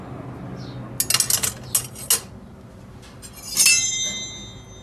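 Metal kitchen utensils clinking against each other and a ceramic utensil crock as they are set into it. There is a quick patter of light clicks a little over a second in, two sharp clinks around two seconds, and a loud clink near four seconds that rings on briefly, then one more sharp click near the end.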